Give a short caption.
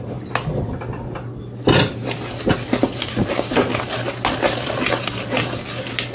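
A spoon stirring thick brownie batter in a large mixing bowl, knocking and scraping against the bowl.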